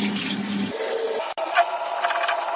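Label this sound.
water tap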